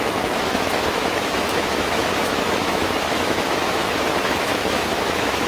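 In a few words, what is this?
rain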